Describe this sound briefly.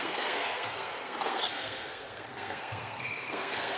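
A squash rally.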